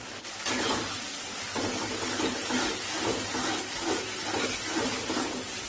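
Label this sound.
stirring wok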